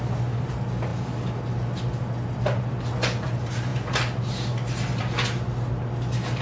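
Paper pages of a book being flipped through by hand: a handful of quick rustles from about two seconds in, over a steady low hum.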